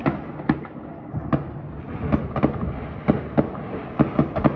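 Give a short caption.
New Year fireworks.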